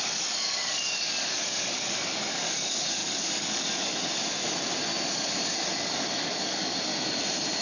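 Boeing 737-200's Pratt & Whitney JT8D turbofan engines running as the jet taxis past: a steady loud rush with high whining tones, some dipping slightly in pitch about half a second in.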